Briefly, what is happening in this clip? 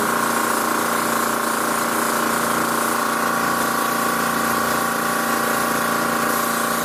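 Steady machine hum with an even hiss, an electric motor running without a break.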